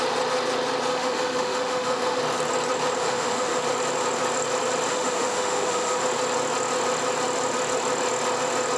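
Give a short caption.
Vertical milling machine running with a quarter-inch end mill slotting a steel vise body in light 0.025-inch-deep passes: a loud, steady machine hum.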